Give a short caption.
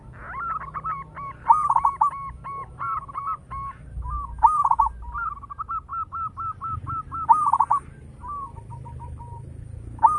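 Zebra dove (perkutut) singing.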